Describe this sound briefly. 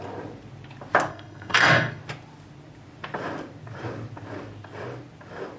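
A 1300cc car's five-speed manual gearbox being shifted by hand on its remote gear lever, from fifth toward reverse, with the selector mechanism clicking and clunking.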